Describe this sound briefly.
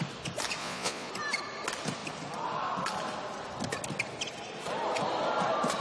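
Badminton rally: rackets striking the shuttlecock in a series of sharp hits, with players' shoes squeaking on the court mat.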